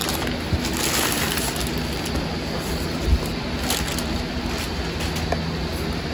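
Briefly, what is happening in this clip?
A plastic courier mailer crinkling and rustling in irregular bursts as a cardboard-wrapped parcel is handled and pulled out of it, with cardboard scraping.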